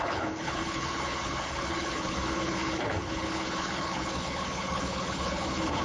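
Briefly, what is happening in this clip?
John Deere 331G compact track loader's 91 hp Yanmar diesel running steadily while the hydraulics raise and lower the lift arms and bucket. A steady whine rises in stretches over the engine, and a handful of sharp knocks come through.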